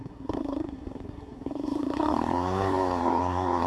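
Dirt bike engine under the rider, given a short burst of throttle about half a second in, then revving up hard about two seconds in and holding a loud, steady pull to the end.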